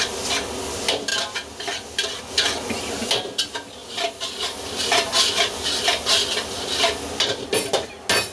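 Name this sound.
wok stir-frying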